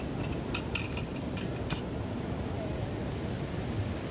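Steady rushing of a forest stream, with a quick run of light clicks in the first two seconds.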